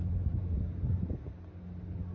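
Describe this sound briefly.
A boat engine droning steadily, its pitch shifting a little in steps.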